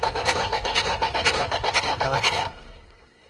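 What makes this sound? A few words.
engine starter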